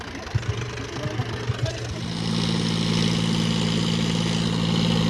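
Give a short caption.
Diesel tractor engine idling.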